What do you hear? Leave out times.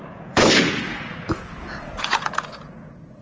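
Rifle target practice: a few small clicks.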